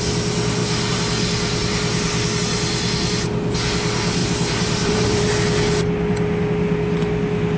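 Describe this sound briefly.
Blast cabinet gun spraying crushed-glass grit onto the aluminium-magnesium parts of a Gast rotary vane aerator.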